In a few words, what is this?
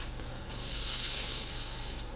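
matchsticks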